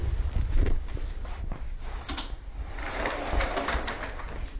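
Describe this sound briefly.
Handling noise and soft footfalls on a concrete floor as a handheld camera is carried around.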